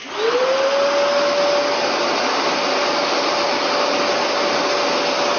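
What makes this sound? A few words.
vacuum cleaner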